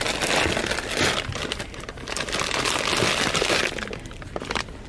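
A large plastic bag of lollipops crinkling and crackling as it is picked up off the shelf and handled, easing off about four seconds in.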